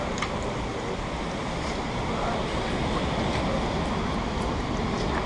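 Storm of heavy rain and wind heard from inside a windowed cabin: a steady rushing with a low rumble, and scattered sharp ticks of drops striking.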